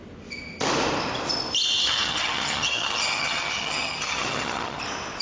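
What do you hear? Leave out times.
Table tennis rally: the ball knocking back and forth off the rackets and table in a large hall.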